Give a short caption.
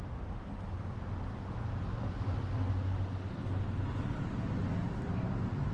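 Street traffic.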